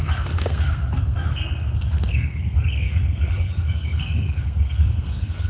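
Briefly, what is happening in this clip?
Songbirds singing and chirping, many short repeated calls throughout, over a low steady rumble. A few faint clicks sound now and then.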